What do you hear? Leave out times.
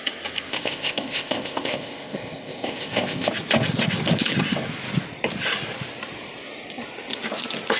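Knife scraping and cutting along a cavalli (jack fish) on a wooden chopping board while the fish is cleaned, in runs of quick scratchy strokes with sharp knocks of the blade on the wood.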